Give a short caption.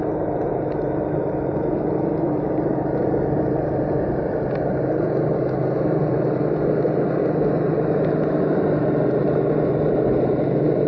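Underwater ambience picked up by a submerged camera.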